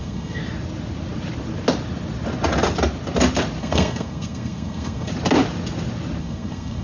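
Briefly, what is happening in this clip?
Packing tape being cut and pulled off a cardboard shipping box.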